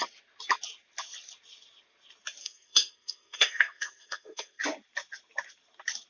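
Blended tomato paste bubbling in hot oil and onion in a frying pan: irregular crackling pops over a faint sizzle, stopping briefly near the end.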